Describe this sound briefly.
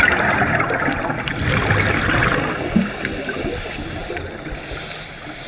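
A scuba diver breathing through a regulator underwater: short hissing inhalations alternate with longer bubbling, gurgling exhalations, a few breaths in all.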